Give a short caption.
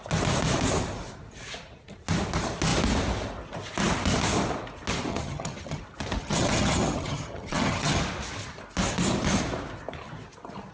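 Boxing gloves punching a heavy bag: quick combinations of several hard thuds each.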